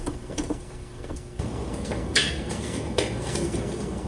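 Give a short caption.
A locked door being tried: the knob rattled and clicking.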